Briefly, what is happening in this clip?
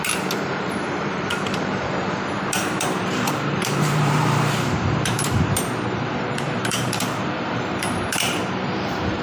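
Irregular metallic clinks and taps of a socket on a long extension bar against a tractor engine's cylinder head as the head nuts are worked, over a steady background hum.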